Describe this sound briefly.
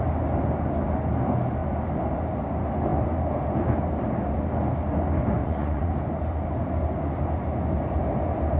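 Moscow Metro train running between stations, heard from inside the carriage: a steady rumble of wheels and traction motors with a continuous low drone.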